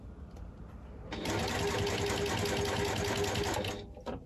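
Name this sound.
sewing machine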